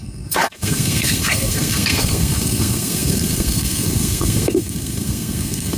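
Water trickling and lapping as a steady noise, with a few faint clicks.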